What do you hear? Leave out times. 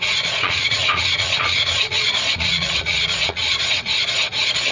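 Golok blade of A88 steel being sharpened on a whetstone: rapid back-and-forth scraping strokes of steel on stone.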